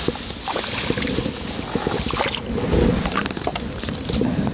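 Wind buffeting the microphone in heavy low rumbles, mixed with a scatter of small rustles and knocks from handling close to the microphone.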